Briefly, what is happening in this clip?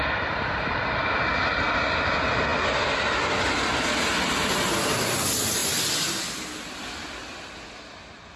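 Four-engined Airbus A340 airliner on final approach.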